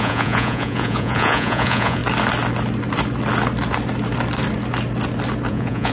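Plastic zipper storage bags crinkling and rustling in irregular handfuls as a bag of marinating meat is worked into a second bag for double-bagging, with one sharp click about four seconds in.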